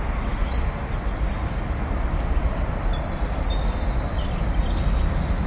Ascolto il tuo cuore, città. I listen to your heart, city. Chapter X - Valentino Park at sunset soundwalk and soundscape in the time of COVID19: soundwalk & soundscape
Monday March 16th 2020. San Salvario district Turin, to Valentino park and back, six days after emergency disposition due to the epidemic of COVID19.
Start at 6:17 p.m. end at 7:20 p.m. duration of recording 1h'03’00”
Walking to a bench on riverside where I stayed for about 10’, from 6:35 to 6:45 waiting for sunset at 6:39.
The entire path is associated with a synchronized GPS track recorded in the (kmz, kml, gpx) files downloadable here: